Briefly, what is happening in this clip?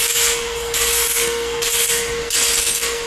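Electric arc welding on a steel frame.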